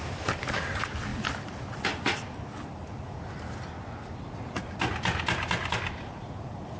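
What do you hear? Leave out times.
Sharp knocks or taps.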